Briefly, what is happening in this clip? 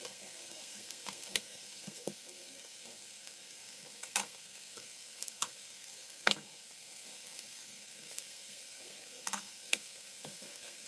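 Marinated pork chops and pork belly sizzling on an electric indoor grill.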